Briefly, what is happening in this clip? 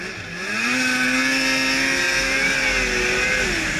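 Snowmobile engine of a 2002 Blade Striker 600 racing at full throttle. Its pitch climbs and falls over and over as the revs rise and drop, with a steady rush of wind and track noise underneath.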